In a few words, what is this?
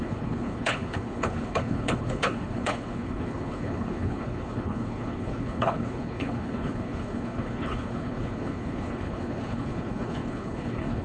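drill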